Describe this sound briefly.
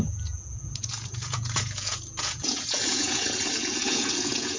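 A few handling clicks.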